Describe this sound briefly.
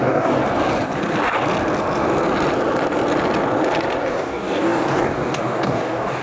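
Skateboard wheels rolling over pavement, broken by sharp clacks of the board popping and landing, across several clips cut one after another.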